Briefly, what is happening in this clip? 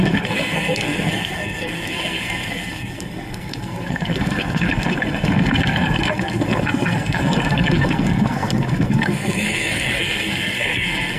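Scuba breathing through a regulator underwater.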